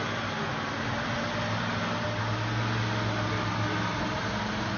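Six-wheeled army truck's engine running steadily as it fords a flooded crossing, with water rushing and churning around its wheels.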